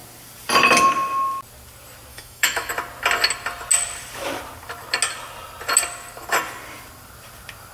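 Steel parts clinking at a truck's wheel hub as the bearing adjusting nut is worked by hand: a ringing metal clank about half a second in, then a string of light, sharp clinks.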